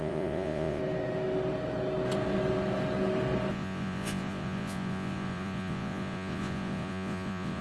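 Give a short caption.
Lockheed L-188 Electra's Allison 501 turboprops running, heard from inside the aircraft as a steady drone with two held whining tones.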